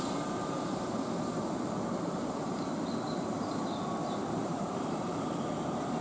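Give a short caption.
Keihan electric commuter train running through the station: a steady rolling rumble.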